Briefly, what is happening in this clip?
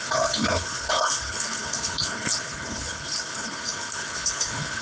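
Bread omelette frying gently in a steel frying pan over a low flame: a faint steady sizzle with small scattered pops.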